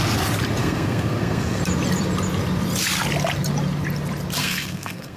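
Water trickling and splashing, with several short louder pours, the loudest about two and a half seconds in, then fading toward the end. A faint steady low hum runs under the second half.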